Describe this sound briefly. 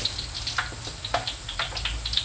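Raw banana slices frying in hot oil in a wok, a steady sizzle with many irregular crackles and pops as fresh slices are shaved into the oil.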